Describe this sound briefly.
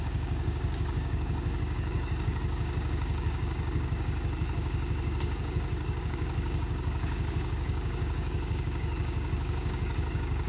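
Light flatbed truck's engine idling steadily, with a few faint knocks over it.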